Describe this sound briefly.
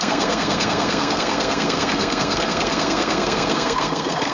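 Brother Innovis 2800D embroidery machine stitching out a design at speed.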